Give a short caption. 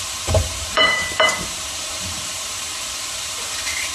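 Apple pieces cooking down in a pan over a low gas flame, a soft steady sizzle, with scattered small knocks as freshly cut pieces drop in. A few ringing metal clinks.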